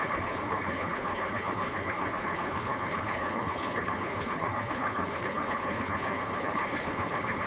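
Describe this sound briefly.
A steady mechanical drone with a fast, even flutter, like a motor running.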